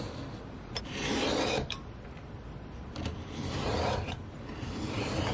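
A knife blade drawn through leather along the edge of a ruler, in three scraping cuts of about a second each.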